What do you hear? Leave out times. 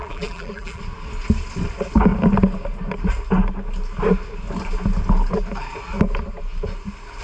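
A steady low engine-like drone with scattered knocks and clatter, and faint voices in the background.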